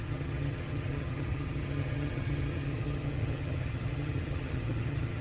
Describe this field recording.
This is the biggest dump of Belgium. Here is a station, dealing with biogas.